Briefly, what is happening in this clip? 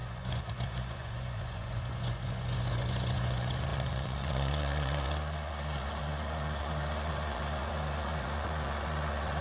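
Diesel tractor engine running under load while hauling a fully loaded sugarcane trolley. Its pitch dips and rises again several times.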